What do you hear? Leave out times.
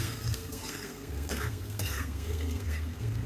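Beaten eggs sizzling in a frying pan as they scramble, while a metal fork stirs them and scrapes and taps against the pan in short clicks.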